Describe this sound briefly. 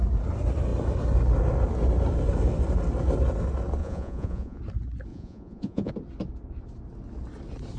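Ford Bronco driving slowly, heard from inside the cabin.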